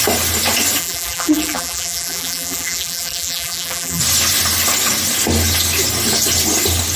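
Chopped onions sizzling in hot soybean oil in a kadhai. The steady hiss starts suddenly as they go in, with a few light knocks of the spatula against the pan.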